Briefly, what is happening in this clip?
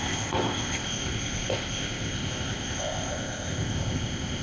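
Tennis balls struck with rackets during rallies.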